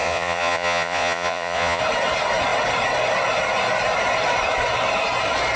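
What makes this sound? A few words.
heat gun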